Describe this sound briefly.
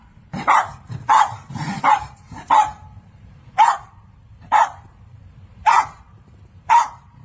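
Schnauzers barking.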